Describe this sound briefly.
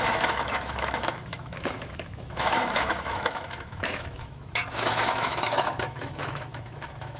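River snails being scrubbed by hand in water in an aluminium basin: shells clattering against each other and the metal, with water sloshing, in about four louder bursts.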